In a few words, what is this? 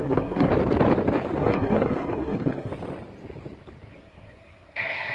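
train horn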